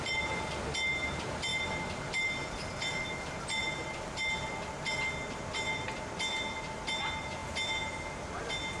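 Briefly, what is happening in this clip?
Diesel switcher locomotive rumbling past.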